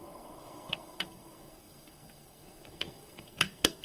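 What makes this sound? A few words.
pliers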